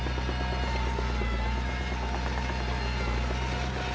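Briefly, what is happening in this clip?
Heavy diesel earthmoving machine running steadily, with a high whine over the engine and a rapid clatter.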